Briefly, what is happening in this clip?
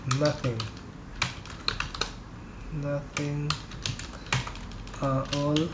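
Computer keyboard typing: irregular, clicking keystrokes as text is entered into a code editor.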